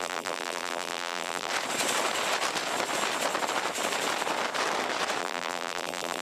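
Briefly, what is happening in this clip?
CH-47 Chinook tandem-rotor helicopter running at close range as it touches down and sits on the runway with both rotors turning: a steady, dense rushing roar full of crackle, with a thin high whine from its twin turbine engines.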